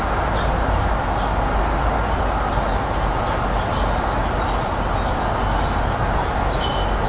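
Steady outdoor background noise: a low rumble and hiss with a thin steady high tone over it, and a few faint short chirps, the clearest one near the end.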